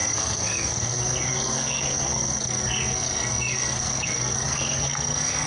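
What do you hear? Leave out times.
A steady high-pitched insect call, with a faint low hum and scattered light rustles under it.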